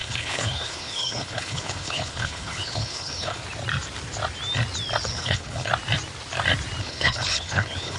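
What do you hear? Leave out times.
Topi antelope making continuous low grunting.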